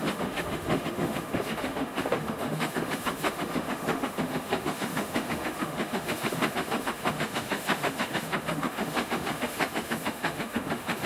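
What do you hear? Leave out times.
Steam locomotive hauling a train at speed, heard from an open window of the coach behind it: a steady rapid beat of exhaust and wheels clicking over the rails, under a continuous rush of noise.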